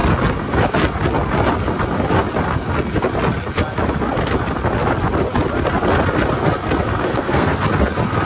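Steady, loud wind rush on a helmet-mounted phone's microphone from a motorcycle riding at road speed.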